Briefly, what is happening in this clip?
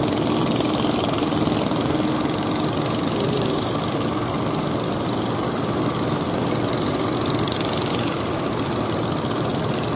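Fishing boat engine running steadily.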